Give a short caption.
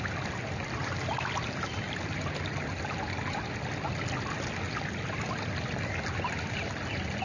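Shallow, rocky creek flowing over stones, a steady babbling and trickling wash.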